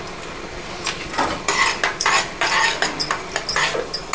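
Metal spoon stirring semolina into milk in a stainless steel kadai, scraping and clinking against the pan in short, irregular strokes with a sharper clink near the end.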